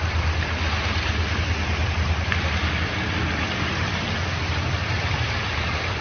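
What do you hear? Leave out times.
Steady low rumble under a soft wash of sea water at the shore.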